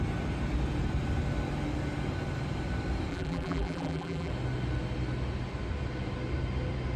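GWR Intercity Express Train (bi-mode) beside the platform: a steady, loud low rumble from its underfloor diesel engines, with a faint steady whine over it.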